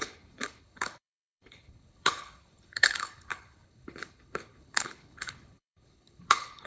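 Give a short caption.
Close-miked biting and chewing of crunchy food: rapid sharp crunches in bursts.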